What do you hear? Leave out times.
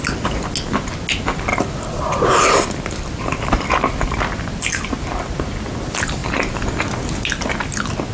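Close-miked eating sounds of jajangmyeon: steady wet chewing and smacking of black-bean-sauced noodles, with crisp crunches as raw cucumber strips are bitten.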